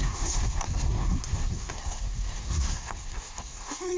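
Footsteps and the crackle of dry maize leaves as people walk through a field, over a low rumble of wind or handling on the microphone and a steady high hiss. A few sharp crackles stand out.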